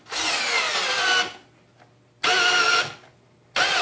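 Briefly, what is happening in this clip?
Kimo 20V cordless drill driver driving a long deck screw into wood in a series of short stop-start runs, about six.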